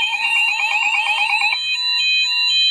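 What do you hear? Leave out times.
Fire alarm sounders going off together after a manual call point is activated.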